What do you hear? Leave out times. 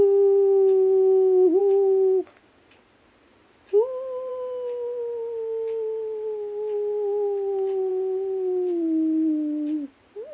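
A dog howling: a string of long, drawn-out howls, each sliding slowly down in pitch, with short breaks between them.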